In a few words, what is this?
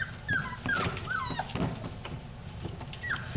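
puppy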